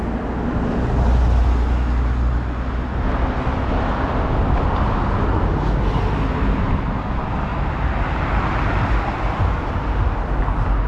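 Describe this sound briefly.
City street traffic going by: a steady rumble and hiss of passing cars and other vehicles, swelling louder several times as vehicles pass close.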